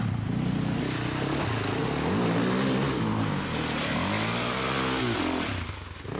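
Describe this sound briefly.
Enduro motorcycle engines revving hard in repeated rising and falling surges as the bikes are forced through deep mud.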